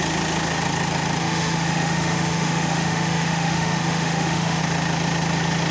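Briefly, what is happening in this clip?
Manitou TLB 740S backhoe loader's diesel engine idling steadily.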